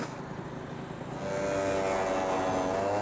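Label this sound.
motorcycle engine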